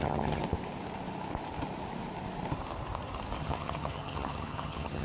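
Drizzle falling on a tent's fabric fly: scattered drops tapping over a steady hiss.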